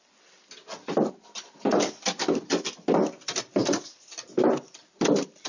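Footsteps going down wooden stairs, about ten evenly paced steps a little over one every half second, starting about half a second in.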